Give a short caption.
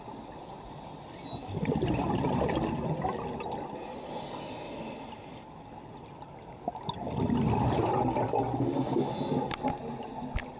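Scuba regulator breathing underwater.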